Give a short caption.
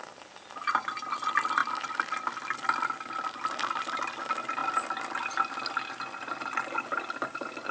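Water being poured into a pot for coffee, the pitch rising as the vessel fills.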